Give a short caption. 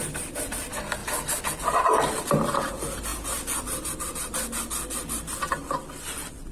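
Rusty oil-lamp parts being scrubbed and wiped by hand: a brush and a cloth rubbing on metal in quick strokes.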